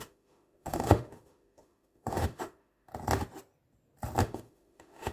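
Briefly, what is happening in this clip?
Stainless steel cleaver chopping green chilies on a plastic cutting board.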